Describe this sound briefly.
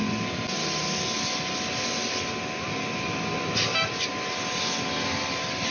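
Pressure-washer jet spraying water into a plastic car AC blower housing.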